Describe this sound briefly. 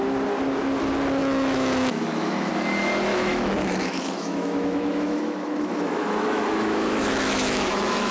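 Ford GT40 race cars' V8 engines revving and accelerating away, the pitch climbing and dropping again and again as they change gear and pass, one car after another.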